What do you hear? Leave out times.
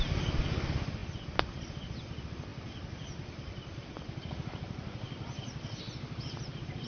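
Outdoor nature ambience: a steady high insect drone with scattered short bird chirps over a low rumble.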